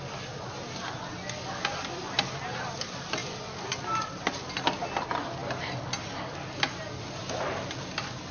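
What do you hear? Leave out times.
Noodles and vegetables sizzling on a hot flat iron griddle as two metal spatulas scrape along the plate and toss them. Sharp metal clacks of the spatulas striking the griddle come at irregular moments over the steady sizzle.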